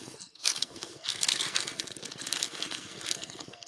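A plastic snack packet crinkling and crackling as it is handled, in dense irregular rustles.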